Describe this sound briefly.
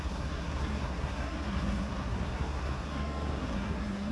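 Large engine of heavy equipment running loudly, its speed stepping up and down repeatedly as the machine is worked.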